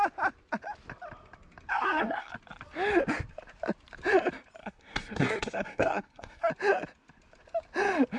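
Short wordless voice sounds, grunts and exclamations from a mountain biker riding, repeated every half second to second, mixed with knocks and rattles from the bike going over rough, rooty ground.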